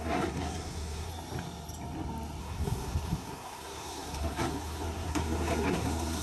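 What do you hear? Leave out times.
Caterpillar 320 hydraulic excavator's diesel engine working under load with a low drone and a wavering whine, while its bucket tears through dry brush and small trees, with repeated sharp cracks and snaps of breaking wood.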